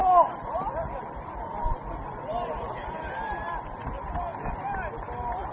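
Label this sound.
honking calls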